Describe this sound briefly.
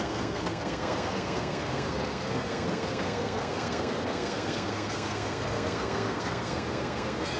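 Hong Kong double-decker tram running along street rails, with a steady rumble and clatter of wheels on track.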